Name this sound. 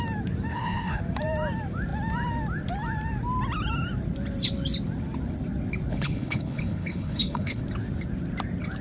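monkey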